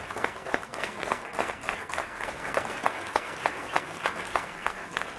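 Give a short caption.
Applause: many people clapping their hands at once, a dense, steady patter of claps.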